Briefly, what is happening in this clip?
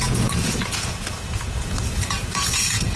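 A metal cylinder scraping and clinking as it is dragged over stony grass, with several short rustles and light clinks.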